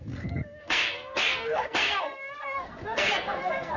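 Five sharp lashing strikes of a beating, about a second apart, with a man's wailing cries between them.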